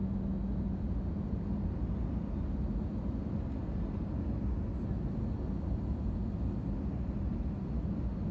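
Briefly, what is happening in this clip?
Steady engine and airflow noise heard inside the cabin of an Airbus A320-family jet airliner on final approach.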